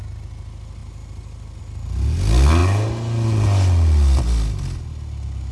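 Subaru Forester's flat-four engine idling through a Cherry Bomb muffler loosely fitted to the end of the exhaust pipe, then revved about one and a half seconds in, held up for about two seconds, and dropping back to idle.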